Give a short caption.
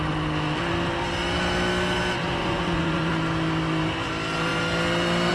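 Triumph Street Triple 765 RS inline-three engine heard from the rider's seat under way.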